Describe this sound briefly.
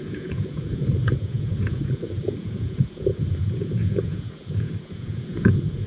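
Muffled underwater noise heard through a GoPro's waterproof housing.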